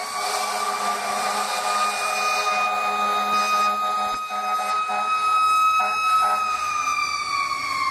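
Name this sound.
siren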